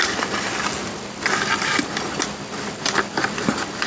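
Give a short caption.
Scattered light clicks and taps of fingers handling a model locomotive's plastic chassis and wiring; no motor is running yet.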